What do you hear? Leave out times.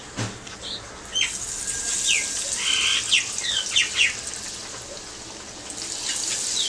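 Batter-dipped bread slices deep-frying in hot oil.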